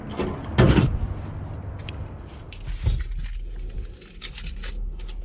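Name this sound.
pickup truck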